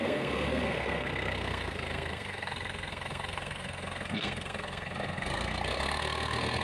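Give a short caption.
Manitou backhoe loader's engine running and revving up and down as the front bucket pushes and lifts brush.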